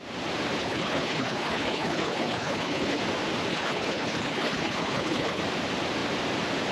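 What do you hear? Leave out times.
Steady rush of a woodland stream tumbling over small cascades and a waterfall.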